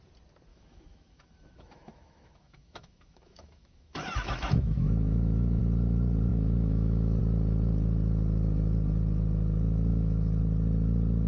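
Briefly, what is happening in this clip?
A few faint clicks and taps.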